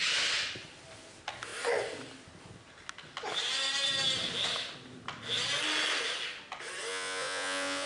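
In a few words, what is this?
toy excavator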